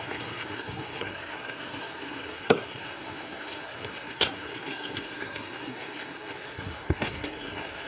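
Steady low hiss from the pot cooking on the stove, with a few light knocks against the metal pot as parboiled rice is layered in over the biryani's meat and potatoes.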